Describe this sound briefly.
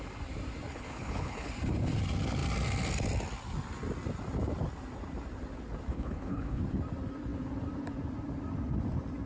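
Wind rush and road rumble picked up by a bike-mounted camera while cycling along a lane.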